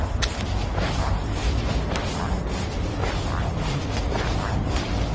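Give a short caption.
Footsteps of a person walking at an easy pace in sneakers on an asphalt path, a steady run of soft steps over a low background rumble.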